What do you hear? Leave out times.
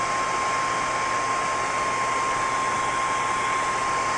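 Handheld hair dryer running: a steady rush of air with a steady motor whine.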